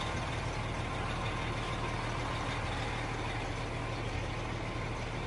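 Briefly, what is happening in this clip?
Heavy diesel fire truck engine idling steadily, a low, even rumble with a faint steady whine over it.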